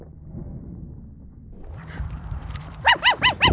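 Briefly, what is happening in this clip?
Dog barking.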